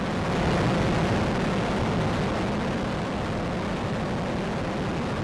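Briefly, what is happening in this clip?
Soyuz rocket engines firing at liftoff.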